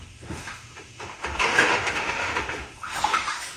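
A hand sloshing through a bucket of iodine sanitizer solution to fish out bottle caps. Water swishes and splashes, loudest for a second or two in the middle, with a few small clicks.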